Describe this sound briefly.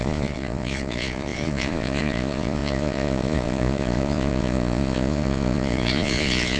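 A boat's motor running at a steady pitch, with a few short bursts of higher sound on top.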